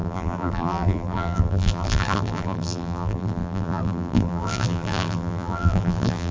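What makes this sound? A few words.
goose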